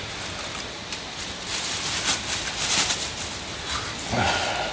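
Thin plastic bag crinkling and rustling as it is handled and pulled off a toy locomotive, busiest a couple of seconds in. A brief low voice sound comes near the end.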